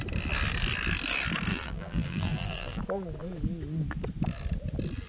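Fishing reel ratcheting in several bursts of one to two seconds, its line under load from a hooked barbel being brought to the bank.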